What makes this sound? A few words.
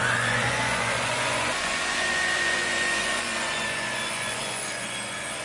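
table saw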